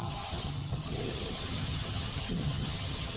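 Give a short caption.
Gravity-feed paint spray gun hissing as it sprays clear coat.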